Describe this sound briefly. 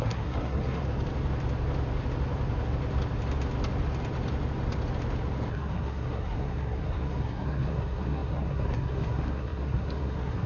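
Inside the cab of a moving semi-truck: a steady, loud low drone of the diesel engine and road noise, with a few faint clicks.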